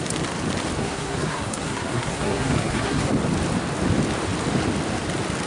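Steady wind and road noise from a moving car, with a low rumble buffeting the microphone.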